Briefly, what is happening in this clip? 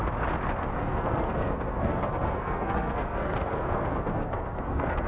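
Airflow of a paraglider in flight buffeting the camera's microphone: loud, continuous rushing wind noise.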